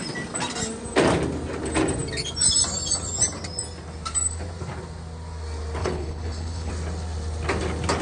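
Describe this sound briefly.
CAT 320 hydraulic excavator's diesel engine running under load as it clears brush, with a steady low hum.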